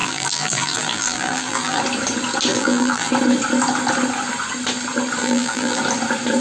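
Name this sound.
water tap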